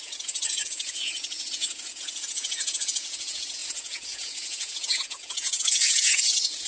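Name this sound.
egret chicks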